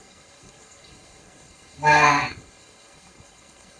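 A single drawn-out pitched vocal sound, rich in overtones and lasting a little over half a second, about two seconds in, with its pitch sinking slightly at the end; otherwise faint room noise.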